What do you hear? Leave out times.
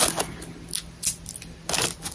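Person chewing mouthfuls of soft freezer frost and humidifier frost: irregular crisp crunches in clusters, with a couple of short pauses.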